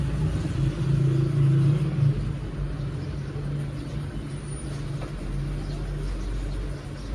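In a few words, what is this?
vehicle engine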